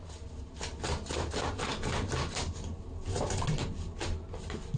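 Tarot cards being handled, shuffled and drawn from the deck by hand: a string of soft, quick card clicks and flicks, several a second.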